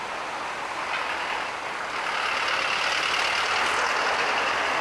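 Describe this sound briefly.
Street traffic noise: a passing vehicle.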